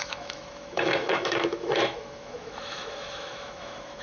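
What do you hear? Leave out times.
Felt-tip marker drawing on paper in soft scratchy strokes over a faint steady hum.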